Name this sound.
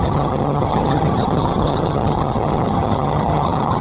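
diesel engine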